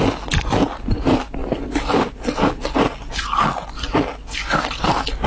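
Crunching and chewing of a slab of hard ice topped with passion fruit pulp, bitten and ground between the teeth: many sharp, irregular crunches one after another.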